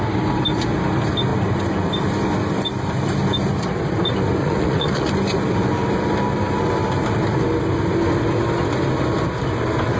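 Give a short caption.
John Deere tractor's diesel engine running steadily under way, heard from inside the cab.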